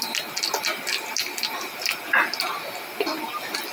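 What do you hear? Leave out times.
One-week-old schnauzer puppies suckling at their mother's teats.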